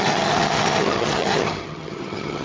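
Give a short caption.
Industrial lockstitch sewing machine stitching in three runs, stopping briefly between them.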